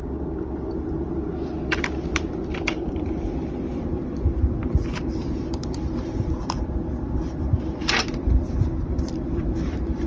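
Keys of a Dell computer keyboard clacking as a cat's paws step across it: about a dozen scattered, irregular clicks starting about one and a half seconds in, over a low steady hum.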